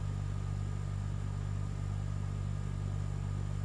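A steady low hum with faint background hiss, unchanging throughout.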